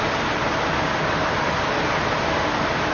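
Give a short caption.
Steady running noise of a fire truck at work, with the hiss of a fire hose spraying water and a few faint knocks.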